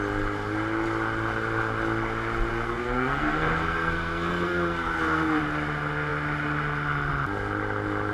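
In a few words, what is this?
jet boat motor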